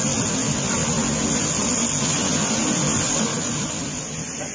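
Steady rushing roar of a tall flambé flare-up over a flat-top grill, easing off about three and a half seconds in.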